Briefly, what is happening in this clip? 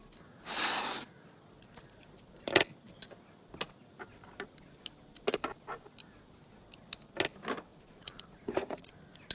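Small plastic construction pieces and letter tiles being set down and shifted on a wooden parquet floor: a long, irregular series of faint, sharp clicks and clacks.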